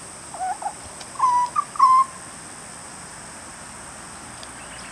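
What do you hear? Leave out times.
Juvenile grey butcherbirds calling.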